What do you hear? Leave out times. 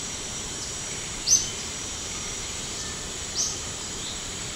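Steady high-pitched drone of forest insects.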